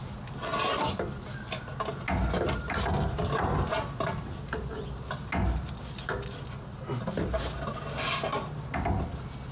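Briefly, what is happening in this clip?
Irregular metal clinks, knocks and scraping as a new CV axle is handled and guided into the front wheel hub and steering knuckle by hand.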